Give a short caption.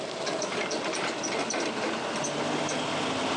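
Heavy lorry with a flatbed trailer driving slowly over a railway level crossing: diesel engine running, tyres rumbling and wheels knocking over the rails, with a few sharp clanks.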